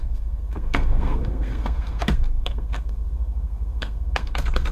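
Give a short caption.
Keystrokes on a wired computer keyboard, typed in short, irregular runs of clicks.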